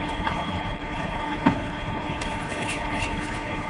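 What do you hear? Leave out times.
Kitchen knife cutting fresh ginger root on a bamboo cutting board.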